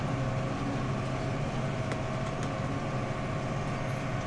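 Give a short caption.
Massey Ferguson tractor engine running steadily under load, heard from inside the cab, as it tows a forage wagon picking up cut grass for silage.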